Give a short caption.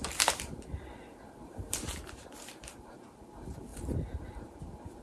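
Squares of precut quilting cotton being leafed through and handled: soft rustling and rubbing of fabric, with scattered light clicks and taps.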